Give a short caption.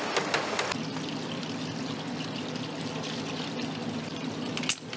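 Crab shells and metal utensils clicking and clattering as crabs are cut up, over a steady low hum.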